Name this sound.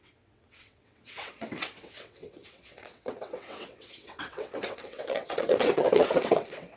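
kitten paws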